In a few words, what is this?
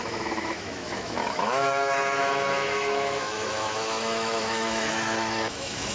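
pocket bike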